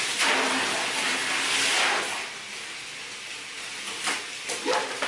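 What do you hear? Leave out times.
Water running into a bathtub with a steady hiss.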